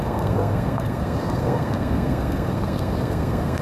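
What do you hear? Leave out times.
Steady faint outdoor background noise.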